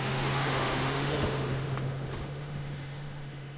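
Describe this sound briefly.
Dacia Duster 1.5 dCi four-cylinder diesel driven hard uphill at steady revs, with tyre noise on the muddy, snowy track.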